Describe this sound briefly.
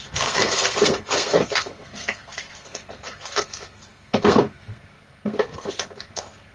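Irregular knocks, clicks and rustling, like things being handled and moved about.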